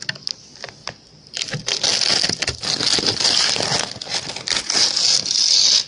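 Crinkly plastic wrapper of a bath bomb being handled and crumpled: a few scattered crackles at first, then dense, continuous crinkling from about one and a half seconds in.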